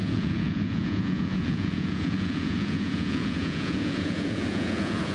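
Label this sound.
motocross bikes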